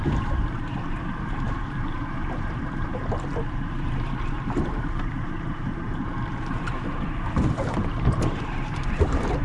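Boat motor running steadily at trolling speed, a constant low hum with a steady whine over it.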